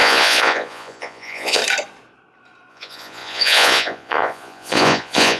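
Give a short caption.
Wooden loom clattering: a series of sharp wooden knocks and rattles, some eight in all with short pauses between, as shafts, shuttle and beater are worked during double weaving.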